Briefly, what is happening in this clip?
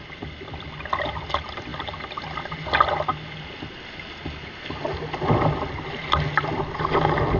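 Kayak paddle strokes splashing and water slapping against the plastic hull.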